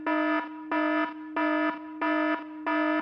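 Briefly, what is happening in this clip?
Phone alarm going off.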